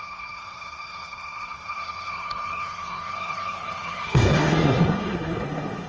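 Homemade 15mm whistle rocket whistling in flight: one steady high tone with overtones, rising slightly in pitch. A little over four seconds in, the whistle cuts off and a loud bang follows, rumbling away over about a second.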